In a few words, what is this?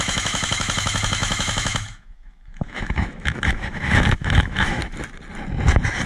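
airsoft gun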